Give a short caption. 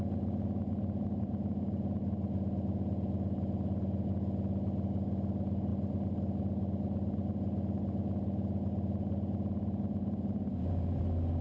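540-cubic-inch big-block Chevy V8 running as the 1967 Chevrolet C10 drives, heard from beneath the truck with its exhaust and road noise.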